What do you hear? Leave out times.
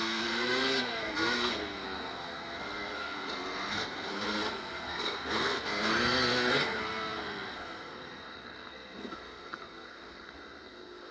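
Blue Yamaha dirt bike engine being ridden, revving up and down under changing throttle.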